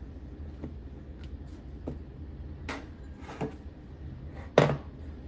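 Pour-over coffee gear handled on a counter: a few light taps and a short clatter as a paper-lined dripper is seated on a glass carafe, then a single sharp knock about four and a half seconds in as a glass tumbler is set down. A low steady hum runs underneath.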